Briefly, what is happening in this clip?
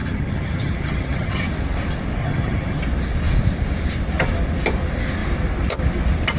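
Loaded railway petroleum tank wagons rolling past: a steady low rumble of wheels on rails, broken by a few sharp clicks as the wheels cross rail joints.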